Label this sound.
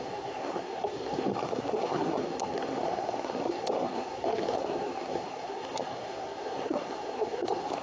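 helicopter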